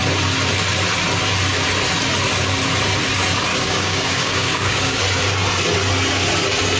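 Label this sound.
bathtub faucet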